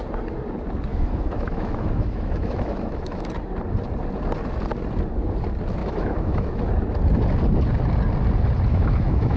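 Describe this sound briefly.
Specialized Turbo Levo electric mountain bike riding a dirt singletrack. A thin, steady mid-drive motor whine comes and goes over tyre and frame rattle noise.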